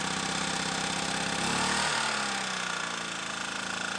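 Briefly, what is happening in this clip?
Generac 2000ix inverter generator's small engine being started cold on choke.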